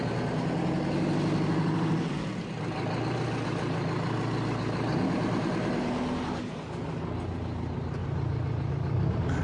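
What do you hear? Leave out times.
Walter RDUL truck's diesel engine running on seven cylinders, one cylinder dead because the fuel lines to one injector were left off. Its speed rises and falls as the truck is moved.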